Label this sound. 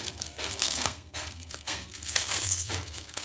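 plastic wrap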